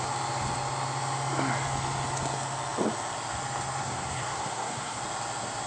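Refrigeration vacuum pump running steadily while evacuating a mini split's refrigerant line sets, which have been pulled down to 30 inches of mercury. A couple of light knocks come over the steady hum.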